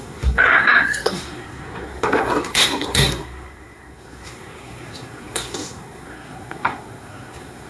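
Kitchenware clattering at a gas stove: a run of knocks and clinks from a pan and dishes being handled, with two sharp clicks near the middle, then a couple of faint clicks near the end.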